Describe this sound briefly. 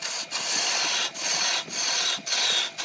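Wood lathe spinning a wooden spindle while a hand chisel cuts it: a rough scraping hiss over the lathe's steady hum, broken by many short gaps as the tool lifts off the wood.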